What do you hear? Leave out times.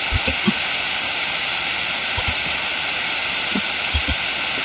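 Steady recording hiss with a dozen or so faint, short, low thumps scattered through it, typical of a desk microphone during a pause in screen-recording narration.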